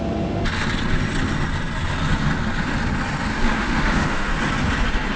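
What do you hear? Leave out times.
Farm loader tractor's diesel engine running as the tractor drives about clearing snow with its bucket.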